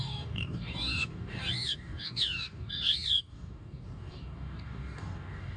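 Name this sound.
parakeet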